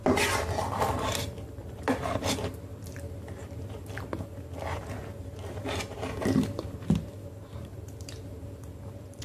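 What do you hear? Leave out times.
A steel spoon scraping and clinking in a steel bowl of thick multani mitti (clay) paste.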